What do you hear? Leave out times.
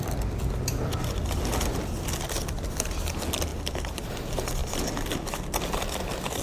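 Paper envelopes crinkling and rustling in the hands as one is torn open and the letter pulled out, a run of many small crackles.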